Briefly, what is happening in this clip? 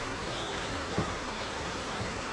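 Steady rushing noise with a few faint clicks and, a couple of times, faint high trills.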